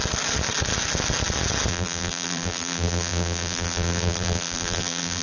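MAG welding arc burning steadily on a carbon steel butt weld, throwing spatter: a continuous, dense crackle over a steady hiss.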